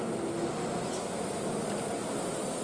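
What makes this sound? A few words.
truck engine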